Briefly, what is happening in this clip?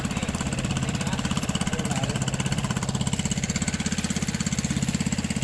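Small air-cooled engine of an outrigger fishing boat running steadily under way, a fast, even putter of firing pulses.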